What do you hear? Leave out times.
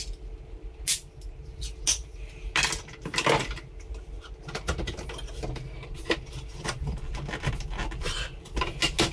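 Hard plastic clicking and knocking as an Oatey Quadtro plastic washing-machine outlet box and its mounting brackets are handled and pushed into a wall opening: irregular sharp taps.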